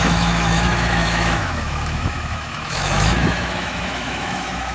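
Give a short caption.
Farm tractor engine working under load as its front dozer blade pushes into brush and soil.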